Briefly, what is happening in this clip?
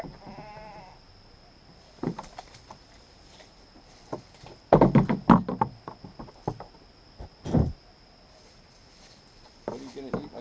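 Nanny goats bleating several times.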